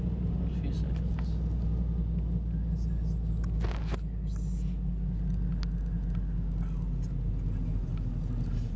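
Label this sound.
car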